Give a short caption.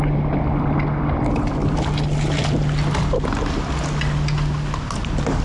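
Steady wind and water noise around a kayak.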